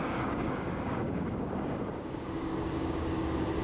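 An Airbus A400M Atlas flying past with its four TP400 turboprop engines and propellers running, a steady rushing noise. About halfway through, a steady hum sets in over it.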